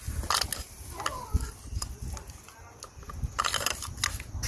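Metal pick tool clicking and scraping against an oil filter housing cap as an old O-ring is pried out of its groove, in short scattered clicks with a quick cluster near the end.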